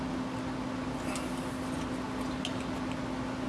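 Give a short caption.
A few small metallic clicks as needle-nose pliers bend back the factory-staked tabs on a clock's metal can.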